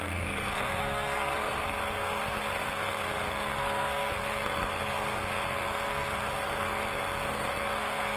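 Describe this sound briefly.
Align T-Rex 500 electric RC helicopter heard from a camera mounted on it: the steady high whine of its brushless motor and gears with rotor noise.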